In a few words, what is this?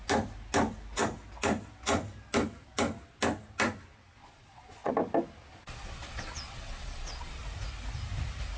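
hammer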